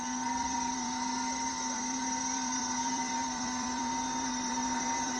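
DIY CNC router with a 2.2 kW spindle running: a steady machine whine with faint rising and falling tones as the axes move. This is the machine retracting off the tool-setting probe after its automatic tool measure, to start the cutting program.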